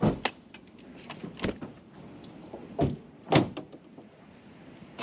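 A truck camper's rear door being shut and latched: a series of separate knocks and clunks, the loudest about three and a half seconds in.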